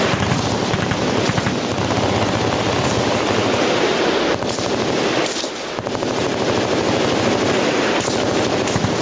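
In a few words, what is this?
machine gun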